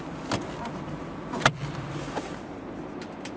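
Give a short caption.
Handling noises of plastic car interior parts and wiring.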